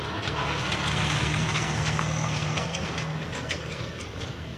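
A low mechanical hum, like a distant motor, that swells about a second in and fades toward the end, with faint scattered clicks over it.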